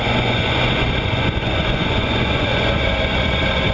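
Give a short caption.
Yamaha XT1200Z Super Ténéré's parallel-twin engine running steadily under way, its pitch rising and falling gently with the throttle, under steady wind noise.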